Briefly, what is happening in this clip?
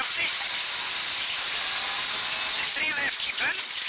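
Ford Escort Mk2 rally car's Pinto four-cylinder engine running hard, heard loud from inside the cabin. The engine note rises and falls through gear changes, under a steady rush of road and tyre noise.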